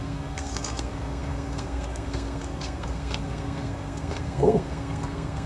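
A man chewing a small raw Mexican chili pepper, with faint crunching clicks as he bites it down, over a steady low hum. A short "oh" is voiced a little before the end.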